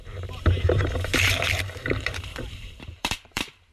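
Wind and handling rumble on a gun-mounted GoPro as the shotgun swings, then two sharp shotgun shots about a third of a second apart near the end.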